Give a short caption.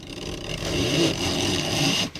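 A rubber toothed timing belt being worked by hand through a hole in the printer's acrylic X-carriage. It makes two longer stretches of rubbing and scraping, with small clicks and knocks in between.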